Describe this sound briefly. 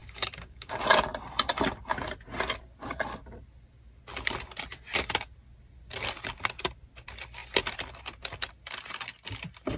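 Irregular light clicks and clatter of makeup brushes and small cosmetic items being handled and rummaged through.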